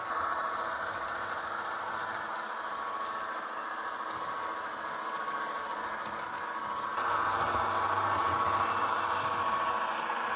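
Diesel engine sound played by the Tsunami2 sound decoder through the small speaker of an HO scale brass Illinois Central Green Diamond model, running steadily as the train rolls along the track. It grows louder about six and a half seconds in as the power car comes close.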